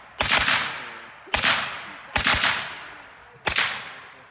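Four shots from a suppressed 5.56 rifle, about a second apart, each trailing off slowly.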